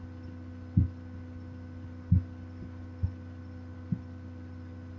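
Steady electrical hum from the recording setup, made of several fixed tones, with four short, dull low thumps about a second apart, the loudest a little past the middle and the last one faint.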